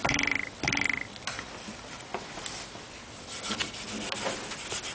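Soft cloth rubbing along a clarinet body and its keywork. There are two loud, squeaky strokes in the first second and a half, then lighter rubbing with scattered small clicks.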